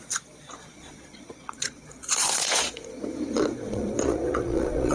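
A bite into a crisp kerupuk cracker: one loud crunch about two seconds in, followed by chewing with small crackles.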